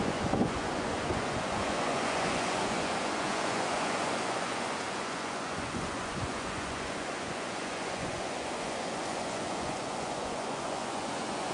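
Ocean surf breaking and washing through the shallows: a steady rushing noise.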